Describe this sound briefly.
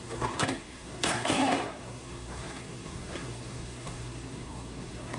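Kitchen handling noises while bread dough is mixed.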